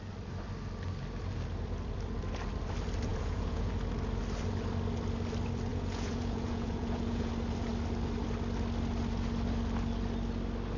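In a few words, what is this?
engine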